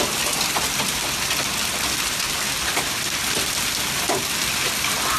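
Hail falling on a concrete path and garden bed: a steady hiss with scattered sharp clicks of hailstones hitting.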